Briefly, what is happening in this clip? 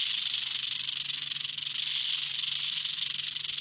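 Rattlesnake buzzing its raised tail rattle.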